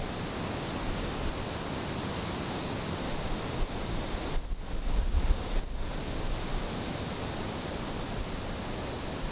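Steady roar of the flooded Winooski River churning through rapids, with wind buffeting the microphone at times.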